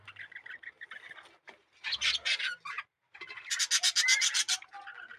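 Budgerigars chattering, with two loud bursts of harsh, rapid calls, one about two seconds in and a longer one about three and a half seconds in.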